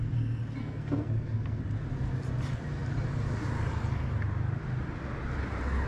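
Steady road noise heard from a moving bicycle on asphalt: a low rumble of wind and tyres mixed with motor traffic, the low rumble growing stronger near the end.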